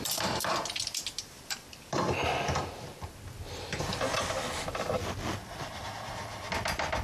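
Metal wrench on a bathroom faucet's mounting nut being tightened from under the sink. It clicks and scrapes in about four short bursts of rapid clicks, roughly two seconds apart.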